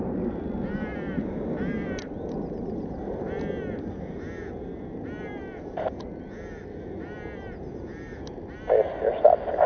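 A bird giving short, harsh calls in quick groups, over and over, above a steady low rumble of distant jet aircraft.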